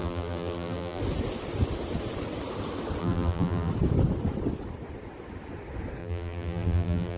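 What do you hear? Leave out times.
Shallow stream water rushing steadily over rocky ledges and small cascades, with gusts of wind buffeting the microphone.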